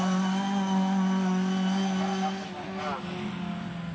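Autograss race car engine running hard at high, steady revs as the car passes, the note fading about three quarters of the way through.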